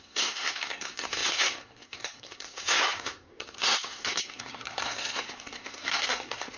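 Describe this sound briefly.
Plastic packaging crinkling and rustling in irregular bursts as it is handled and pulled off an item.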